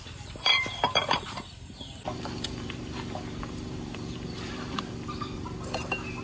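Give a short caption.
Crockery clinking.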